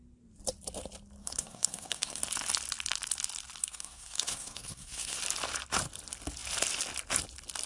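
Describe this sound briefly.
Crunchy slime, clear slime packed with small white beads, being pressed, squeezed and stretched by hand: a dense crackle of the beads crunching and popping.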